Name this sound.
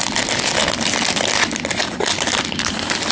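card pack wrapper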